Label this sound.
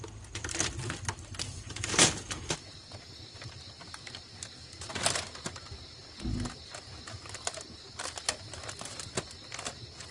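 knocks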